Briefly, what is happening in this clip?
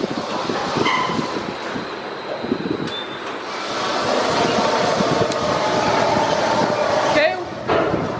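PDQ Tandem RiteTouch automatic car wash running, spraying water over a car in the bay as a steady rushing wash.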